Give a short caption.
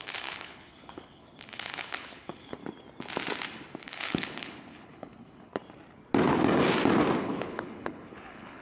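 Fireworks display: bangs and repeated crackling bursts.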